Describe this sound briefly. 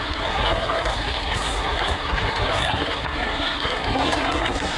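Wind buffeting the microphone and a mountain bike's tyres rolling over loose gravel on a fast downhill run, with small rattles and clicks from the bike over the rough surface.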